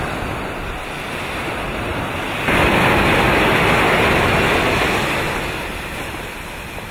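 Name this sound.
wind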